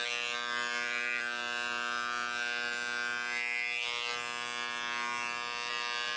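Electric hair clippers buzzing steadily while clipping a dog's long coat, with a brief louder rasp about three and a half seconds in as the blades work through the fur.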